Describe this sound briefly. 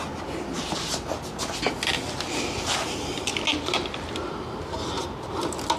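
Irregular sharp clicks and taps of metal bolts and parts being handled while grille bolts are started by hand, in scattered clusters with quieter stretches between.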